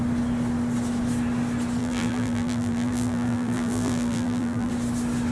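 A steady low hum on one pitch, with faint scratching and rustling of plastic zip ties being handled and threaded onto the walker's metal frame, a little more around the middle and near the end.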